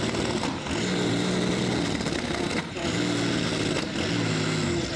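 Modified pulling tractor's engine at full throttle, a loud, steady, high-revving drone, as it hauls the weight-transfer sled down the track.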